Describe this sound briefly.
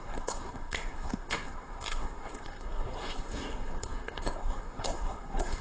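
Close-miked eating sounds of biting and chewing a blueberry cookie cheesecake: a dense run of sharp wet mouth clicks and crunches.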